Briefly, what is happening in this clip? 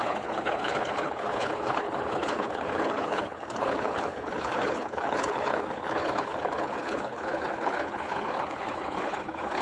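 Battery-powered wooden model car running.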